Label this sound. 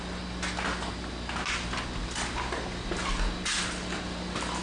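footsteps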